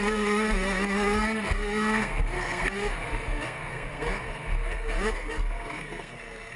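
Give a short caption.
85cc two-stroke motocross bike engine, heard from the rider's helmet, revving hard and falling back over and over as the rider shifts gears and rolls off for turns, with wind rushing over the helmet.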